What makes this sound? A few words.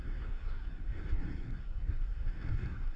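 skis on snow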